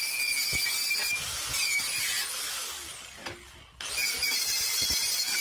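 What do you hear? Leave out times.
Angle grinder with a twisted-wire knot brush scouring old paint and rust off a concrete mixer's steel frame, a loud, high, steady whine.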